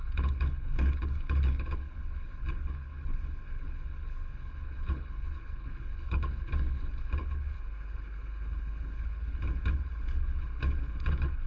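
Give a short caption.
Car driving along a gravel road: its engine runs steadily under a heavy low rumble from the tyres, with frequent small clicks of stones thrown against the car.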